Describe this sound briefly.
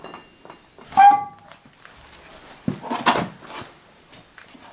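Scattered metal clinks, knocks and scrapes of a road wheel being worked off the front hub of a Land Rover Series 1.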